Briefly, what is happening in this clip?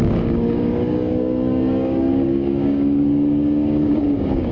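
Honda S2000's inline-four engine under hard track driving, heard from inside the cabin.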